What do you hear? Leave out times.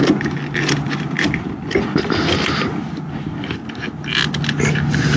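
Light metal clicks and scrapes as a battery cable's ring terminal and rubber boot are handled and fitted onto the positive post of a 12-volt generator starting battery.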